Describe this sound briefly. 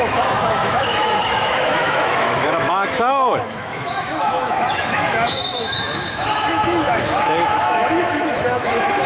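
Basketball game in a large gym: a ball bouncing on the hardwood court amid continuous, unintelligible chatter and shouts from players and spectators.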